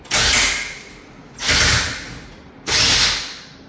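Cordless drill run in three short bursts, driving a fastener into a metal bed frame; each burst comes on sharply and then trails off.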